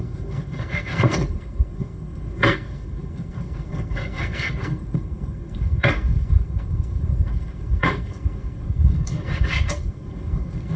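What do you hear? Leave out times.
Kitchen knife slicing raw pork on a wooden cutting board.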